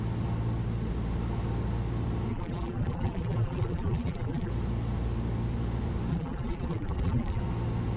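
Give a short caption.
Cessna 172's piston engine and propeller running steadily in flight, a constant low drone heard inside the cockpit.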